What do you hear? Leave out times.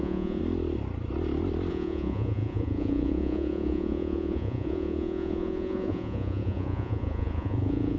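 Dirt bike engine running on a trail, the engine note rising and falling as the throttle opens and closes, with a few sharp knocks along the way.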